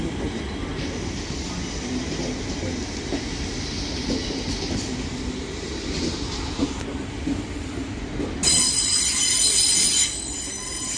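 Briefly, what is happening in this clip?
A train running through the station with a steady low rumble.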